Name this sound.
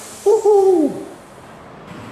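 male voice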